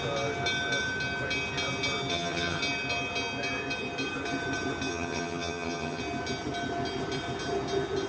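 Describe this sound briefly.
A GE 80-ton diesel switcher locomotive running steadily as it slowly pulls a train of passenger cars past.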